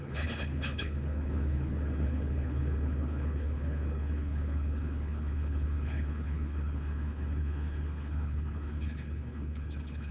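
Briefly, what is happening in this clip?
Truck engine droning steadily while driving, heard from inside the cab.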